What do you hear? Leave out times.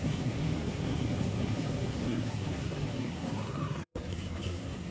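Bus engine running and road noise, heard from inside the passenger cabin.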